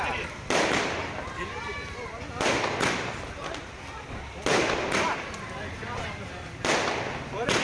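Fireworks going off: four loud bangs about two seconds apart, each dying away in a short echo.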